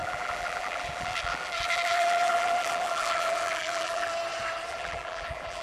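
Electric RC speedboat running at speed: a steady high-pitched motor whine over the hiss of its spray, a little louder one and a half to two and a half seconds in.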